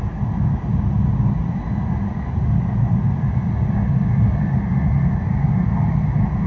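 Steady low rumble of a Tohoku Shinkansen bullet train running at speed, heard from inside the passenger cabin, with a faint steady high tone over it.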